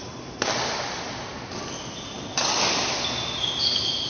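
Badminton rackets striking the shuttlecock during a rally, three sharp hits about two seconds apart, each ringing on in the echo of the large hall. Short high squeaks of court shoes on the floor come between the hits.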